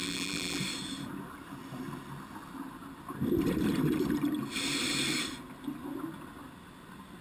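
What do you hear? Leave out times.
A scuba diver breathing through a regulator underwater.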